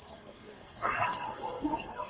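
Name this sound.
cricket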